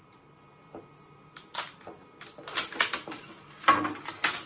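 Hard plastic CGC comic slab being pulled apart by hand: a string of sharp plastic clacks and rustles, loudest about four seconds in.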